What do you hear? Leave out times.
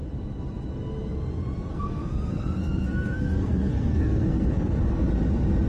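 Airliner jet engines heard from inside the cabin spooling up to takeoff thrust.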